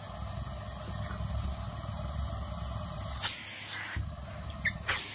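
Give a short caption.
Cylinder vacuum cleaner running steadily while its hose nozzle sucks and scrapes over a shiny nylon puffer jacket, with rustling and several sharp crinkles of the fabric.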